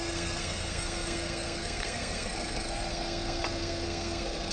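Engine of a Fiat Ducato pickup running at low speed while the van slowly manoeuvres, a steady hum over a low rumble.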